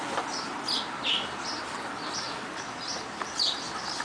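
A small bird chirping over and over, short high chirps about twice a second, with a couple of faint knocks in between.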